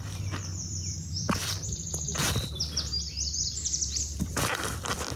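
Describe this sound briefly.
A songbird singing several quick runs of high chirps, with a few sharp knocks in between.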